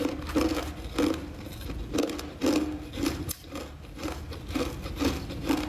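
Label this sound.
ice chewing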